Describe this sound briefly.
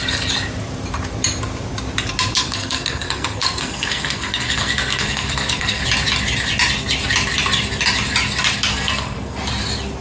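Spoon stirring a creamy pink sauce in a glass bowl, clinking and scraping against the glass in quick uneven strokes.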